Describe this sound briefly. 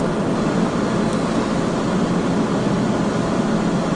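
Steady road and engine noise inside the cabin of a moving 2009 Chevy, with a low hum underneath.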